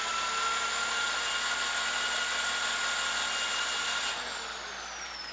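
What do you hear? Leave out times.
Electric drill turning a lifter-bore reamer through a bronze lifter bushing in a cast-iron engine block: a finishing pass, fed slowly because the bushing test-fitted tight. The motor runs with a steady whine that climbs slightly in pitch.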